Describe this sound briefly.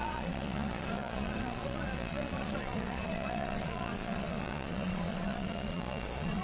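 A steady low engine hum with a thin high whine that slowly rises in pitch, over a background of many people talking.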